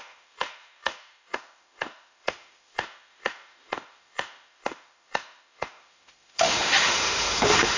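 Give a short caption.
Wooden logs knocking and clunking as they are handled and stacked between upright stakes, over a rustle of leaf litter.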